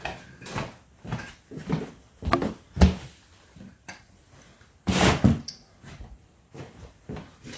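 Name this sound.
footsteps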